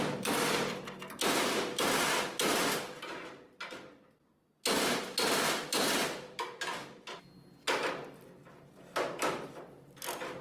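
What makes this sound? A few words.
hammer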